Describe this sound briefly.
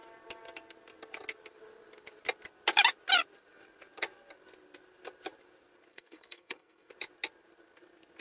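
Old strings being cut out of a tennis racquet with pliers and pulled from the frame: many sharp, irregular snaps and clicks.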